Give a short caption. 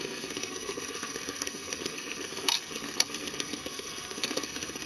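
A LEGO Technic fake inline-four engine running on a small LEGO electric motor: the motor whirs while the plastic pistons rattle steadily in their cylinders.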